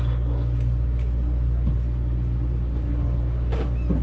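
Steady low hum of a party fishing boat's engine, with a few short clicks and knocks from the deck.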